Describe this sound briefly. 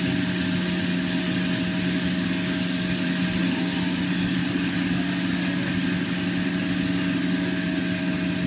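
A large crankshaft-machining machine running.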